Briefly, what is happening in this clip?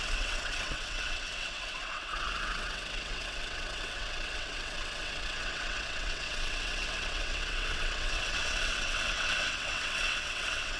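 270 cc kart engine running hard through a lap, heard onboard with wind noise on the microphone. The engine note eases off and picks up again through the corners.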